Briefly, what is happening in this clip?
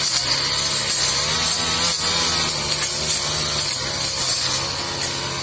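Honda GX four-stroke brush cutter running at high throttle while its blade cuts through overgrown weeds and brush. The engine note sags slightly and recovers as the blade takes load, and the loudness rises and falls with each swing.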